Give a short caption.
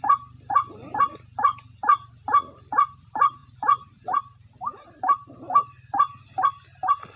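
White-breasted waterhen (ruak-ruak) calling.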